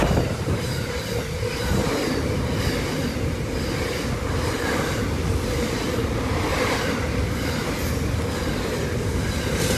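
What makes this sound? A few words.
freight train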